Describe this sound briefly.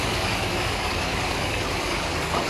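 Heavy MAN tractor unit's diesel engine running steadily at a low, even idle.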